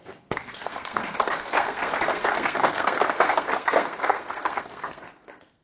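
Audience applauding at the end of a talk, the clapping starting about half a second in and dying away near the end.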